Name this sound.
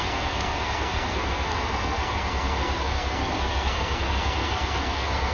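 diesel train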